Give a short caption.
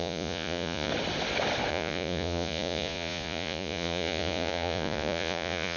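Mountain bike tyres rolling and splashing through puddles, running water and mud on a flooded lane, a continuous sound that swells and fades.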